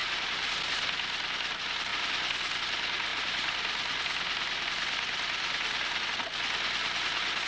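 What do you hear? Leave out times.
Teleprinter computer terminal printing a steady, rapid clatter of type strikes as it types out a time-sharing computer's replies to a login.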